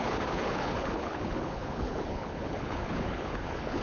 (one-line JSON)
{"title": "科蹄澳, Nangan Township - Small beach", "date": "2014-10-14 11:59:00", "description": "Small beach, Sound of the waves\nZoom H6+ Rode NT4", "latitude": "26.16", "longitude": "119.92", "altitude": "21", "timezone": "Asia/Taipei"}